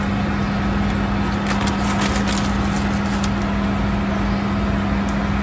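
A steady low electrical hum, with a faint higher whine above it, from an induction cooktop running off a portable power station. A few light clicks and rustles come as a plastic bag of shredded carrots and a glass pan lid are handled.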